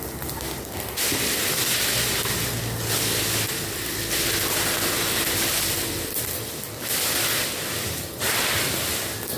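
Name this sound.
fire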